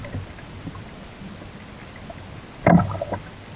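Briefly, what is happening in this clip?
Irregular knocks and clunks of gear handled on a plastic kayak: a fishing rod being set down and a fish lip gripper being picked up and used.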